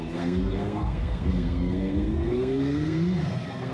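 Honda ST touring motorcycle's V4 engine pulling away under acceleration. Its pitch rises, drops at a gear change about a second in, then climbs again through the next gear before easing off near the end.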